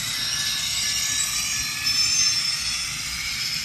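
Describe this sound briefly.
Sound decoder of a ScaleTrains N scale EMD SD40-3 locomotive playing through its small onboard speaker as it runs: a steady diesel engine sound.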